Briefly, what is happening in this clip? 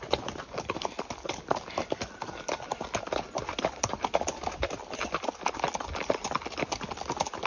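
Several saddle horses walking in a line on a dirt road, their hooves clip-clopping in many overlapping, irregular hoofbeats.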